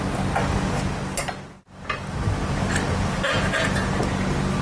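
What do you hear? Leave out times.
Scattered light metallic clicks and ticks of a hand layout tool touching a steel bar, some in close pairs, over a steady low shop hum.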